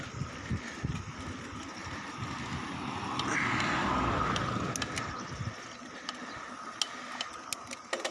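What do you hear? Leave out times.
Bicycle ridden uphill on a concrete road, with wind buffeting the microphone and the bike rattling.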